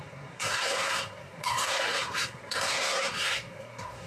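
A metal spatula scrapes across the inside of a honeycomb-textured stainless-steel wok three times, stirring chunks of taro and pork. The strokes come about a second apart over a faint steady hum.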